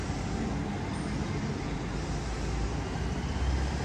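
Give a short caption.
Articulated city bus pulling away from a stop and driving past.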